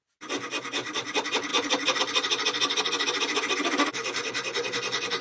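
A rasp cutting a hickory axe handle in rapid, even strokes, about five a second, starting about half a second in. The corners of the squared handle are being taken down to an octagon.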